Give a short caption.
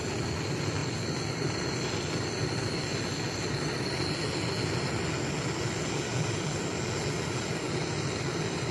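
Gas brazing torch burning with a steady, loud hiss as its flame heats a pinched copper refrigeration tube to braze it shut against leaks.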